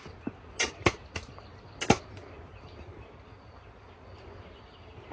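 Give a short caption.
A few irregular sharp knocks and clicks of objects being handled.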